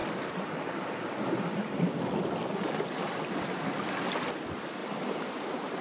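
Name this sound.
waves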